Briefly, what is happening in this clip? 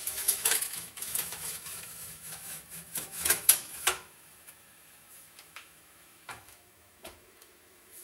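Clinks and scrapes of a foil-wrapped metal cake ring being set onto a metal baking tray in an oven.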